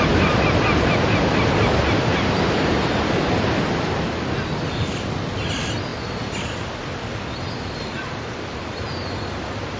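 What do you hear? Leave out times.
Ocean surf breaking and washing up a sandy beach.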